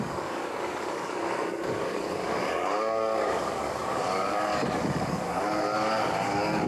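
CRRC 26cc two-stroke gasoline engine and propeller of a Katana fun-fly RC model plane flying aerobatics. The pitch swells and drops several times with throttle and passes, and it is loudest about halfway through.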